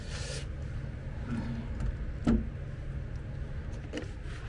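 Hand tools being handled on a hard floor: a brief rustle, a few light metal clicks and one sharper knock about two and a half seconds in, over a steady low hum.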